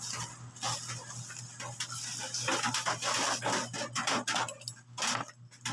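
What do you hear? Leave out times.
Plastic wrapping and bubble wrap crinkling and rustling as they are pulled off a solar floodlight by hand.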